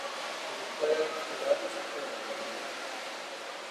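Steady rushing background noise, with a quiet voice speaking briefly about a second in.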